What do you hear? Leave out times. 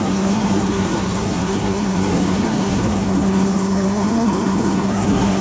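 Small propeller engine of the camera-carrying aircraft running steadily at a constant pitch, close to the microphone, with a hiss of airflow over it.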